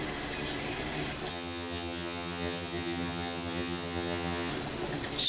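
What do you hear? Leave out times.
Hummingbirds swarming nectar feeders.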